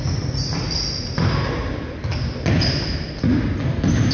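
A basketball bouncing on a gym court, about six irregular thuds, with short high squeaks of sneakers on the hardwood between them.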